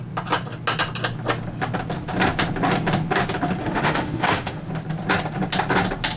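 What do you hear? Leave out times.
Hard plastic parts of a toy blaster knocking and clicking as a 3D-printed top piece is unscrewed with a small hex key and handled.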